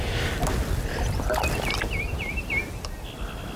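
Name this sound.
water lapping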